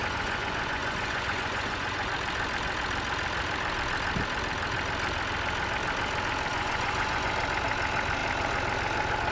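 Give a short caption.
Vintage tractor engines running steadily while ploughing.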